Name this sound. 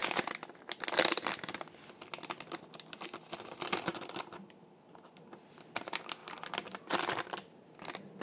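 plastic bag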